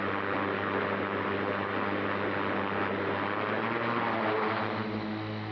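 Homebuilt drone's electric motors and propellers running right at the microphone, a steady whirring hum with a rush of propeller wash. About three and a half seconds in it gets louder as the throttle goes up for lift-off, then eases as the drone climbs away.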